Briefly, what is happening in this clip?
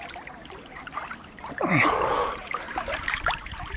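A swimmer's heavy breathing.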